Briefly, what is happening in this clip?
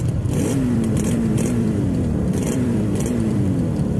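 Two Yamaha RD350 two-stroke parallel-twin motorcycle engines running together: one high-torque and one low-torque version.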